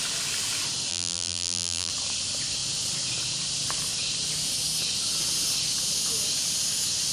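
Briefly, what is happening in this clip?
Steady high-pitched insect drone, a dense unbroken hiss of the kind cicadas make in tropical forest.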